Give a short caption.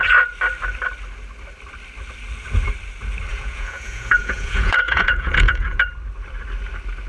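Water rushing and splashing along the hull of an RS600 sailing dinghy moving fast, with wind rumbling on the microphone.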